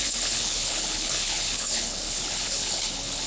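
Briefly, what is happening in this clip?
Vegetables frying in oil in a metal kadai, stirred with a metal spatula: a steady sizzle with scraping and occasional sharp clicks of the spatula against the pan.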